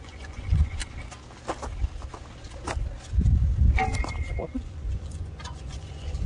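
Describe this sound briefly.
Sheet-metal panel being shaped on a homemade English wheel, rolled back and forth between the upper wheel and the lower anvil die.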